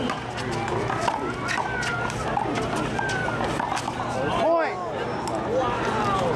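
Small rubber handball slapped by hand and smacking off a concrete wall and the court in a one-wall handball rally: a run of sharp smacks at uneven spacing, with voices in the background.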